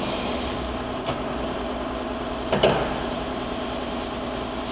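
Victor 1640B engine lathe running at low speed, a steady mechanical hum with a short clunk near the middle.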